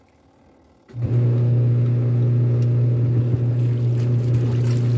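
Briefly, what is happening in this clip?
Top-loading washing machine agitating a load in soapy water.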